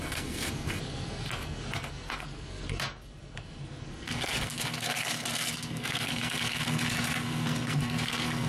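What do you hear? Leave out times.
Kitchen cooking sounds.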